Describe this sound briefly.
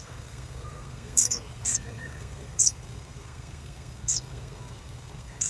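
Common kingfishers' short, very high-pitched chirps in a nest burrow.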